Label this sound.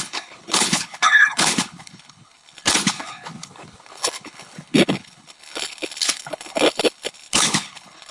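gunshot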